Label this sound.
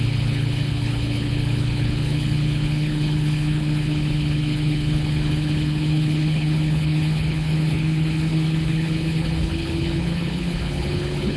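jet engine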